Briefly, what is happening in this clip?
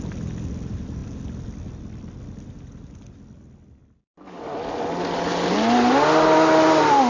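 Personal watercraft (WaveRunner) engine running steadily under way.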